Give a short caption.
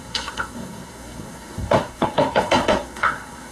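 A spatula and measuring cup knocking against a mixing bowl as yogurt is scraped out.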